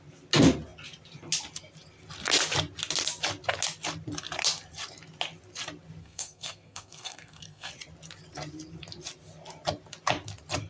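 Pink slime with small embedded bits squeezed and kneaded by hand, giving irregular sharp crackles and clicks. The loudest comes about half a second in, with a dense run around two and a half to three and a half seconds in.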